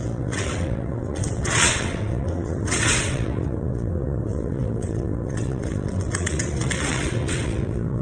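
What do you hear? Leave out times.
Thin Bible pages being turned by hand.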